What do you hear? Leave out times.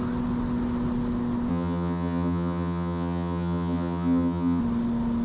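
BMW M4 Competition's twin-turbo inline-six accelerating through the gears.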